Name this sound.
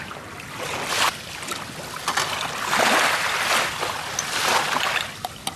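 sea waves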